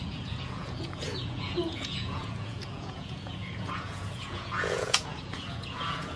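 Birds chirping over a steady low rumble of outdoor background, with a few light clicks as mussel shells are handled and a short rustle about four and a half seconds in.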